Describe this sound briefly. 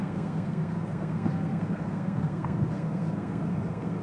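Steady low engine and road rumble inside a moving car.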